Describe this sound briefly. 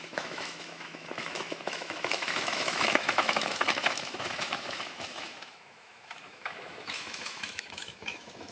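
Downhill mountain bike riding fast over loose rock and stones: tyres crunching and clattering on the rocks, with the bike's chain and frame rattling.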